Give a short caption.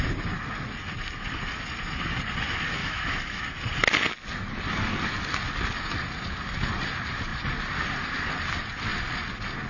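Stormy sea breaking and crashing on rocks, with strong wind on the microphone, a steady rushing noise.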